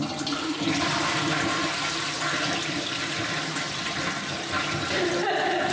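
Toilet flushing: a loud rush of water that starts suddenly and keeps running steadily.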